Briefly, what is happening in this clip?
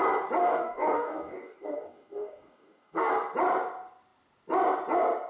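Tibetan Mastiff barking repeatedly: loud, deep barks in clusters, with brief pauses between bouts.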